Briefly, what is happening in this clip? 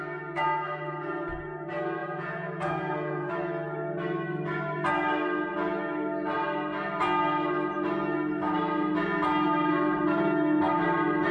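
Church bells ringing a peal.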